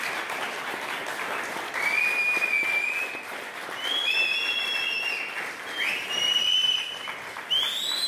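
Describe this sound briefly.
A group of people applauding steadily.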